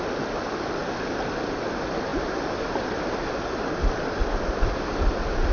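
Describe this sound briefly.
Shallow stream running over stones: a steady rush of flowing water.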